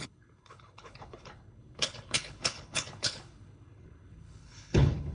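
Tap water running into a laundry tub cuts off just after the start. About two seconds in, five quick sharp clicks, roughly three a second, from a small pump bottle spraying baby shampoo onto the wet latex palms of goalkeeper gloves. Near the end a single loud thump.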